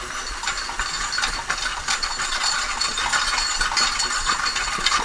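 Horse-drawn cart on the move: steady rattling and small clinks from the cart and the horse's harness, over a low rumble.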